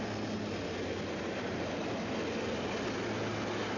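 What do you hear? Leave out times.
A Taiwan Railway diesel multiple unit approaches and passes at close range.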